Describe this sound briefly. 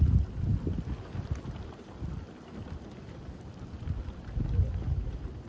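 Thunderstorm arriving: gusty wind rumbles irregularly against the microphone over a steady hiss of rain.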